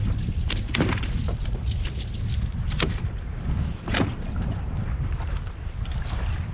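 Strong wind buffeting the microphone in a steady low rumble, with several sharp knocks and slaps scattered through it, the clearest about a second and a half, two and a half and four seconds in.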